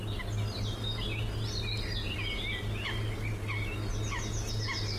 Gelderse Toren Spankeren, Netherlands - Gelderse Toren
mix of 2 Synchronized stereo recordings. 2x spaced omni + telinga parabolic mic.
Birds, Boat, Tractor.